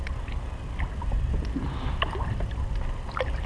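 Water sounds around a kayak as a hooked crappie is reeled in: a low steady rumble with scattered small splashes and clicks, then a sharper splash near the end as the fish thrashes at the surface.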